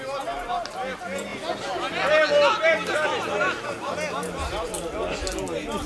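Men's voices talking and calling out, several overlapping, across an open football pitch.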